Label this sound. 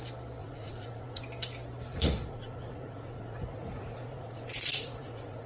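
utility knife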